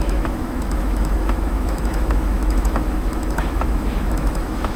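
Computer keyboard keys tapped now and then, single keystrokes spaced roughly half a second to a second apart, as the trailing space after each name in the spreadsheet cells is deleted. A low steady hum runs underneath.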